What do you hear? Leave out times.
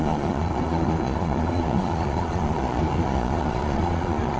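MBTA Green Line light rail car running, heard from inside: a steady rumble of wheels on rail and traction motor noise while the train is under way.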